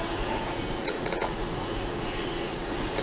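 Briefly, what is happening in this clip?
Computer mouse buttons clicking.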